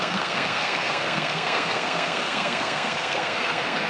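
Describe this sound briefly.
Shallow alpine stream running over a stony bed: a steady, even rush of water.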